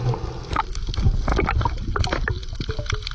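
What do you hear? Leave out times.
Water sloshing and gurgling, with many sharp knocks and clicks throughout and a heavy low rumble.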